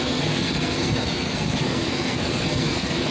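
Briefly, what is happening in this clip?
Steady background drone with a hiss, unchanging throughout, carrying a low hum and a faint high whine.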